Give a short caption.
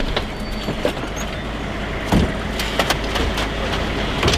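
Humvee running as it rolls over sand and pulls up.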